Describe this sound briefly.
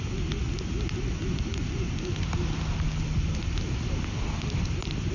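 Wood campfire burning: a steady low noise of flames with sharp, irregular crackles and pops of burning logs.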